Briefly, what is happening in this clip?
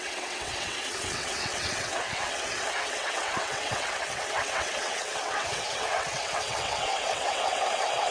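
Garden hose spray gun jetting water onto greasy wool locks in a plastic colander standing in a pan.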